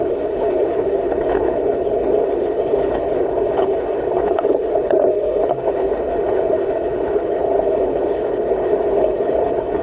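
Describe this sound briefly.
Road bike climbing slowly, with a dull, steady rolling and drivetrain noise.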